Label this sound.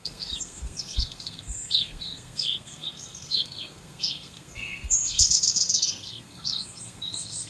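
birds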